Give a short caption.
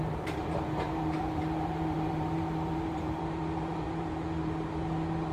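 Running sound of a resistance-controlled Seibu 101 series electric train heard from inside the motor car: traction motor and gear whine in several steady tones that rise slowly in pitch as the train picks up speed, over rolling noise, with a couple of sharp clicks.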